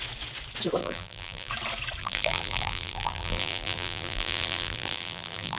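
Water trickling and splashing back into a stainless steel bowl as wet cotton sweatpants are squeezed out by gloved hands, with wet fabric and plastic crinkling throughout.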